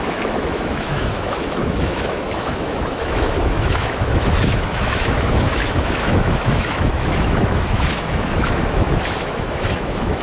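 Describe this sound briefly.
Wind buffeting the microphone with heavy low gusts, over the steady wash of breaking surf in the shallows.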